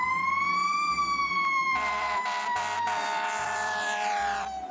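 Fire engine siren sweeping up in pitch over about a second, then slowly falling, with the truck's horn blasting several times from about two seconds in.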